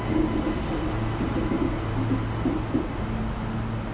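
Steady running noise inside a moving electric suburban train: a rumble of wheels on track with a steady low hum.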